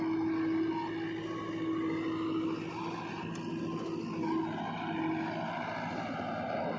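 Backhoe loader's diesel engine running under load while working its hydraulics, alongside an idling tractor's diesel, with a steady high whine that breaks up and fades out about halfway through.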